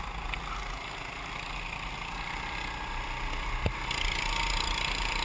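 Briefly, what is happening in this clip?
Go-kart engine heard from on board the kart, its pitch climbing as the kart accelerates and dropping back as it lifts off, several times over, over a steady rush of road and wind noise.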